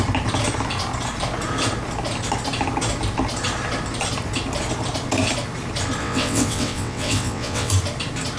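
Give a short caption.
Light metallic clicking and ticking from a French clock movement as its mainspring is let down with a key, the click held off the ratchet with a screwdriver.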